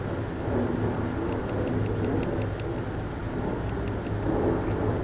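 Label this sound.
background noise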